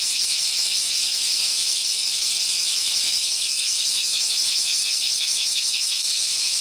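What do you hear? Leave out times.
Loud chorus of cicadas: a dense, rapidly pulsing high buzz.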